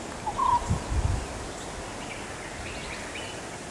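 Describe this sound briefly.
Wild birds calling over faint outdoor background noise.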